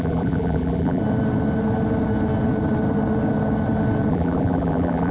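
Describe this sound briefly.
DJI Phantom quadcopter's motors and propellers whining, heard close up from the camera carried on the drone.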